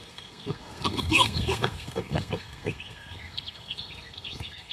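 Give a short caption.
Domestic pigs grunting as they root about.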